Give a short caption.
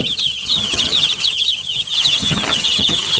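A brood of Wyandotte bantam chicks peeping without pause, many quick, high-pitched, falling peeps overlapping.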